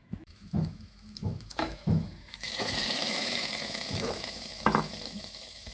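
A few soft knocks, then a steady hiss that starts suddenly about two and a half seconds in and fades slowly over the next three seconds.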